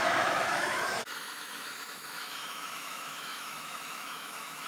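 Handheld gas torch with a cone-shaped diffuser head, its flame hissing steadily as it sears the wet bark of a sous-vide brisket. A little over a second in, the hiss drops suddenly to a lower, quieter level.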